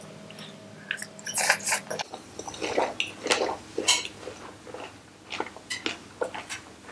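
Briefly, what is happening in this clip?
Close-miked chewing of soft fruit jelly cake: wet, squishy mouth sounds and small irregular clicks and smacks, quiet and uneven.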